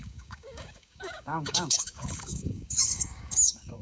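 Water splashing as hands scoop and pour it over a newborn baby monkey being bathed in a shallow pool. The baby gives a short, wavering cry about one and a half seconds in. Two sharp splashes near the end are the loudest sounds.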